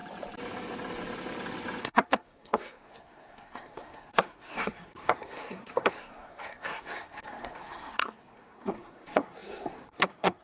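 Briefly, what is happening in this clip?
A kitchen knife cutting through food onto a board.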